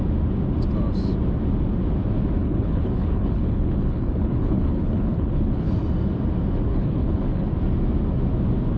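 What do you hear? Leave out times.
Steady road and engine noise inside a car cruising on an interstate highway: an even low rumble that keeps the same level throughout.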